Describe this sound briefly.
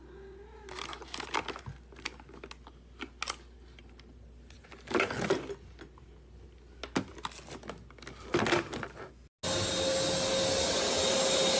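Plastic clicks and knocks of a corded stick vacuum and its cord being handled, with a few louder thumps.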